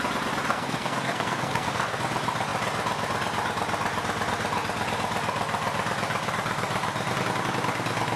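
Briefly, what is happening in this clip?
1999 Excelsior-Henderson Super X's 1386 cc V-twin engine being started: quiet with a few small clicks.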